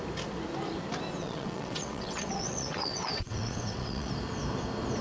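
Small birds chirping: quick high chirps and a run of short wavering, rising-and-falling notes over a steady low background noise. The sound breaks off for an instant about halfway through, where the recording cuts.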